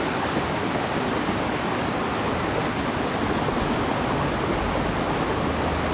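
Small mountain waterfall splashing down over rocks close by: a steady, loud rush of water.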